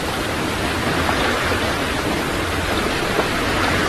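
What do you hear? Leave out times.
Gentle lake water lapping against shoreline boulders: a faint, steady wash with small scattered ticks of water.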